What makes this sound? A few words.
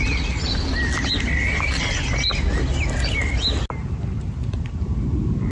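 sheep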